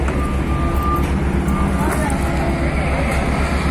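Heavy diesel machinery engine running steadily, a low rumble with a rapid even pulse. Brief thin high tones and a short knock sound over it.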